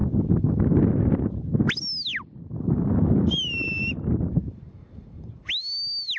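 Three whistled commands from a sheepdog handler to a working dog. About two seconds in comes a quick whistle that rises and falls, then a short, flatter one that slides slightly down, and near the end a longer whistle that rises, holds and drops.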